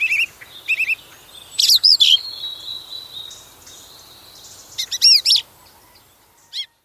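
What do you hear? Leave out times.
Eurasian jay nestlings begging at the nest.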